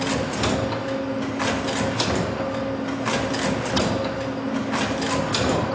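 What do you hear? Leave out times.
TEL 183 automatic weaving loom for leather strips running: a steady hum with a continual train of short, sharp mechanical clacks as it cycles.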